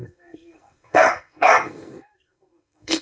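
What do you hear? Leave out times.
Staffordshire bull terrier puppy barking.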